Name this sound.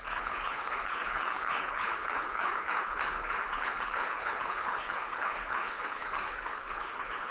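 applause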